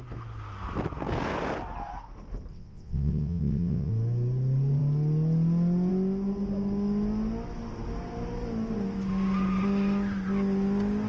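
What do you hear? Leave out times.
Honda S2000's four-cylinder engine heard from inside the cabin at speed, its pitch rising and falling with the throttle and gear changes.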